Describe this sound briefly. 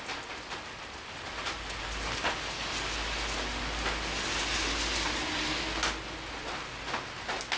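Steady rain falling.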